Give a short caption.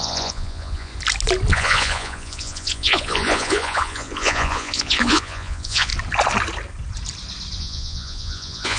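Kayak paddle strokes sloshing and dripping in calm river water, with birds singing short rapid trills in the reeds.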